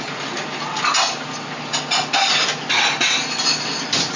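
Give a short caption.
Kitchen clatter.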